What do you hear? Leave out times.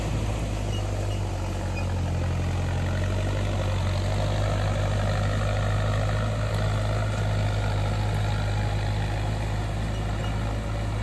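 Mahindra tractor's diesel engine running steadily under load as it pulls a rotavator through a flooded paddy field.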